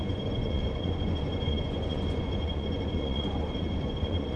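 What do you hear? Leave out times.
Escalator running: a steady mechanical hum with a high, steady whine over it.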